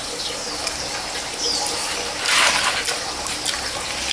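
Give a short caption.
Chopsticks clicking and scraping against ceramic bowls during a meal, a few sharp ticks at a time over a faint steady background.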